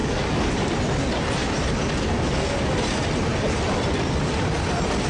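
Passenger train running along the track, heard from aboard the car: a steady, loud rumbling of the wheels on the rails.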